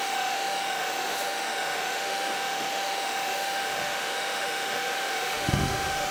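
Cooling-tray fan of a Kaleido M6 coffee roaster running, a steady rush of air with a steady whine, drawing air through freshly dropped roasted coffee beans to cool them. A brief low thump comes about five and a half seconds in.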